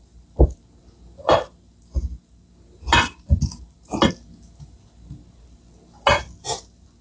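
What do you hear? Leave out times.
A metal fork clinking and tapping against a cast-iron skillet and a plate as roasted radishes are lifted out one at a time. There are about a dozen short, sharp clinks at uneven intervals.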